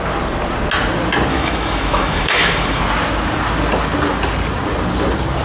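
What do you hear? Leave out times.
A few sharp plastic clicks and knocks.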